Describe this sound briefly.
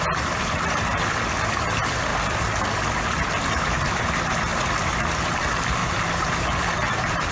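Fountain water jet from a squirrel statue splashing steadily onto a pond's surface, with a low steady hum underneath.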